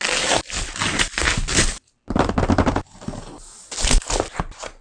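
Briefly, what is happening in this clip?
Mechanical keyboard being unboxed.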